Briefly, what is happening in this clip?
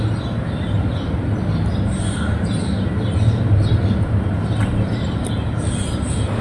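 Sparrows chirping, many short high chirps repeated all through, over a steady low hum.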